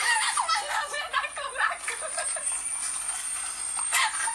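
A man laughing in quick, pitched bursts for the first two seconds, breaking into laughter again near the end.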